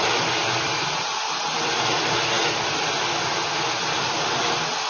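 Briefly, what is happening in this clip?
Corded electric drill running steadily, boring into the sheet-steel door pillar of a 1929 Ford Model A body.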